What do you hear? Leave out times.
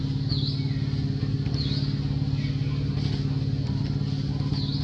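A motor vehicle's engine idling steadily, a constant low hum that does not change speed.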